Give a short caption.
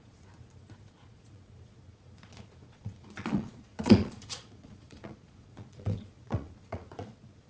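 Kitten's paws and claws pattering and scrabbling on a wooden floor as it pounces on a wand toy: quick clusters of light taps and clicks in three flurries.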